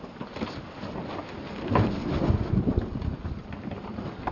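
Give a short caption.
Wind noise on a GoPro microphone aboard a sailing yacht under way, over the wash of the sea.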